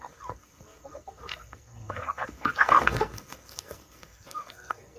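A flock of village chickens clucking while they peck at feed, with short scattered calls and a louder, noisy flurry lasting about a second around the middle.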